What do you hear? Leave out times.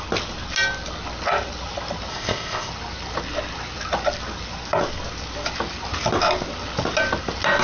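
Lean ground meat browning in an electric skillet: a low sizzle under many sharp taps and scrapes as a fork and spatula chop and stir it against the pan, with a few longer scrapes now and then.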